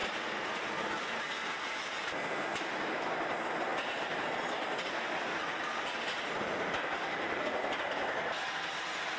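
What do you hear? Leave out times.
Steel-ball forging line machinery running with a steady, dense clattering noise that does not let up.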